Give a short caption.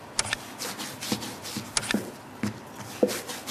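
Bread dough being pressed by hand and rolled out with a rolling pin on a silicone baking mat: soft pats and taps.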